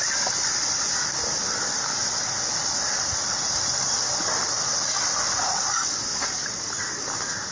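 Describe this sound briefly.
Cauliflower pieces deep-frying in hot oil in a cast-iron kadai: a steady sizzle that slowly fades as the fried pieces are lifted out. A few light clinks of the metal skimmer against the pan.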